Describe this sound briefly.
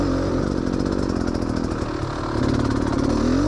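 Off-road vehicle's engine running at low revs on a rough trail, the throttle opening and closing so the pitch rises and falls unevenly, with clattering from the machine over roots and ruts.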